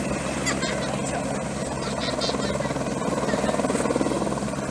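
Firefighting helicopter hovering over the river to fill its slung water bucket, its rotor beating steadily.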